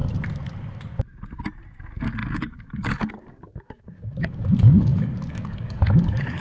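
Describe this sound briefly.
Underwater sound from a GoPro in its housing on a sinking and swaying tenya fishing rig.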